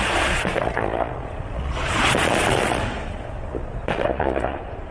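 Fireworks going off: sharp bangs and crackles, a few about half a second in and a tight cluster around four to four and a half seconds in. Beneath them, a wash of noise swells and fades every couple of seconds, like waves washing onto the lakeshore.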